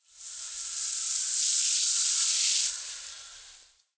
water sea spray H06
A hose spray nozzle spraying while passing the mic. Can be used as sweetener for sea spray hitting the deck of a ship.
hose, sea-spray, ship, nozzle, water, spray